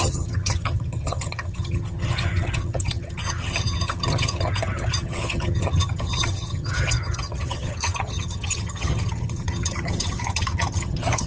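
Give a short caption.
Chow chow eating tagliatelle off a ceramic plate: wet chewing and licking.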